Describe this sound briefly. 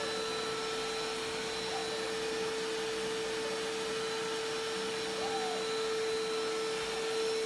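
Vacuum cleaner motor running steadily: an even rushing hum with a constant high whine.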